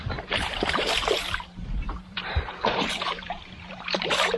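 Hooked golden perch thrashing and splashing at the water's surface as it is played to the landing net, in several irregular bursts.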